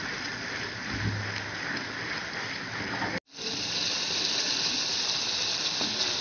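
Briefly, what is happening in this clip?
Spiced onion-tomato masala paste sizzling and bubbling in hot oil in a kadai as it is stirred with a wooden spatula, with a few light knocks of the spatula.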